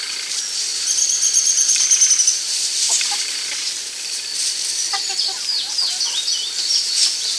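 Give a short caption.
Chickens foraging in grass, with a few soft low clucks and faint scratching and pecking clicks.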